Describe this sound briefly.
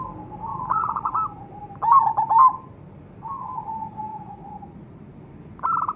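Zebra dove (perkutut) cooing.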